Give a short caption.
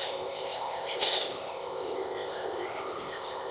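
Outdoor ambience cut together from separate recordings.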